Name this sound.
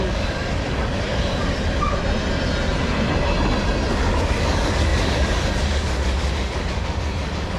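freight train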